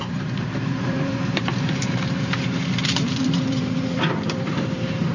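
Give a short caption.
Excavator diesel engine running steadily, heard from inside the cab, with repeated cracks and snaps of wood splintering as the bucket breaks apart a standing tree trunk and stumps.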